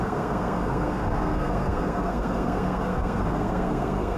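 Lamb lungs bubbling and sizzling in their own released water in a pot over high heat, a steady even bubbling.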